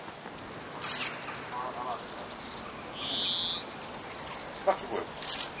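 A small songbird singing a high, quick phrase of notes that fall in pitch, twice, about three seconds apart, with a few fainter bird calls between.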